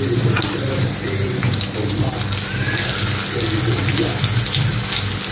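Red snapper fillets sizzling in hot oil in a frying pan: a steady hiss with scattered small pops and crackles.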